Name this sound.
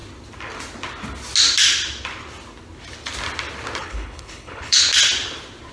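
clicker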